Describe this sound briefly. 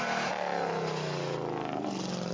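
Off-road vehicle engines running and revving.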